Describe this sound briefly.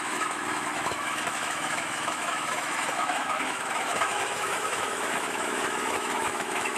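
Areca nut cracking machine running under its engine, a steady drone with a dense rattle of nuts being cracked as whole areca nuts are fed into the hopper.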